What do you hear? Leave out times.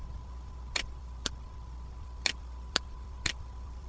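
Computer mouse button clicking.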